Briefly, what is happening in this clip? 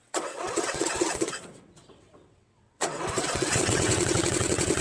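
Murray Select 13.5 HP riding mower's engine cranked briefly.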